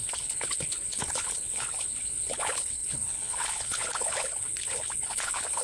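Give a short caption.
Hands sloshing and scooping through shallow muddy water, with scattered wet splashes, slaps and clicks at irregular moments. A steady high-pitched whine sits underneath.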